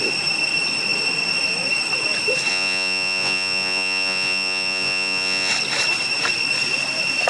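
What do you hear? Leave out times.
Steady high-pitched insect drone: one unbroken tone with overtones, over faint rustles and clicks.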